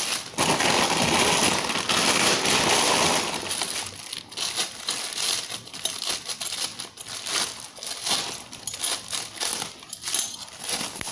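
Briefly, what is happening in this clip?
Clear plastic packaging crinkling and rustling as a bundle of metal cutlery is unwrapped, with light clinks of the forks and spoons against each other.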